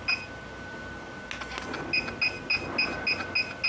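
HIFU machine beeping with each ultrasound shot from its 4.5 mm emitter, short even beeps about three a second over a faint steady tone. The beeping stops for about a second and a half, a single click sounds in the pause, then the beeps start again.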